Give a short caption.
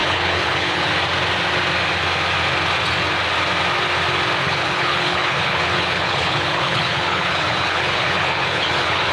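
John Deere 4066R tractor's diesel engine running steadily under load while driving a rear-mounted rotary tiller through soil.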